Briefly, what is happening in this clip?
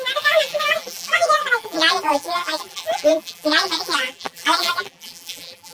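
People talking in a small room.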